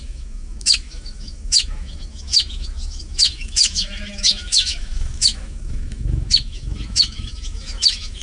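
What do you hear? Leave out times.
Eurasian tree sparrows chirping.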